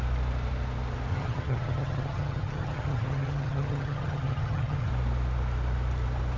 Lithuania, Vilnius, at the river
river and workers on the others side of the river